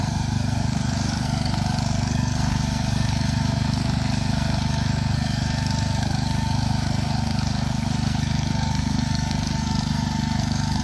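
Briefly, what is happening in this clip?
Small garden tractor engines running steadily in mud, with a thin, steady high whine over them.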